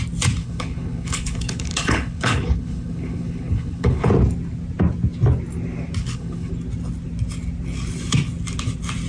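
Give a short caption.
Kitchen knife cutting the seeds out of an apple: irregular crisp cuts and clicks of the blade.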